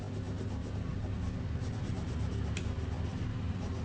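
Crayon scribbling on paper in quick back-and-forth shading strokes, faint and steady, with one small sharper tick partway through.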